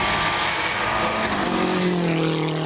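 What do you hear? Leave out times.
Hill-climb competition cars' engines running hard up the course.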